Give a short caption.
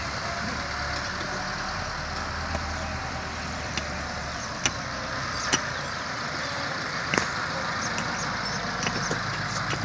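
Steady outdoor background noise with a motor vehicle running somewhere off in the distance, and a few scattered sharp clicks.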